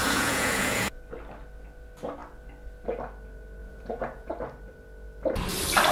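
Kitchen mixer tap running into a drinking glass, shut off after about a second and a half; then a few short gulps as the water is drunk; then the tap runs into the glass again about five and a half seconds in.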